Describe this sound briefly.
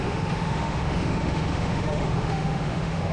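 Small sappa boat's outboard motor running steadily at low speed, an even engine drone that holds unchanged throughout.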